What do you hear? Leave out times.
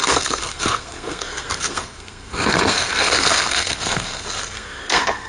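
Black plastic wrapping of a parcel crinkling and rustling in uneven bursts as it is cut with scissors and pulled open by hand.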